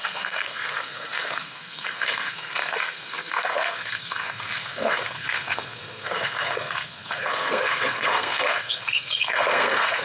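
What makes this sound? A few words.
footsteps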